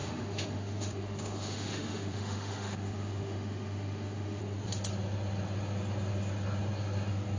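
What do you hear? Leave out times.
A steady low hum that runs on unchanged through the shots.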